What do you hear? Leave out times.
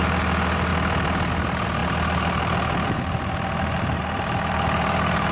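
2001 Dodge Ram 2500's 5.9-litre Cummins inline-six turbo diesel idling steadily.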